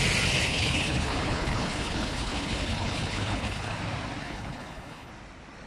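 A van driving past close by on a wet street, its tyres hissing on the wet road surface, the sound fading away over several seconds.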